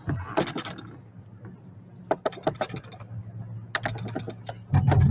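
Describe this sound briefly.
Irregular mechanical clicks and rattles of fishing reels and tackle as the anglers cast and reel from the boat deck.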